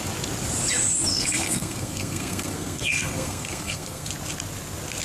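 A few short high bird chirps, one about a second in and one falling in pitch around the middle, over a faint steady high drone and light ticking.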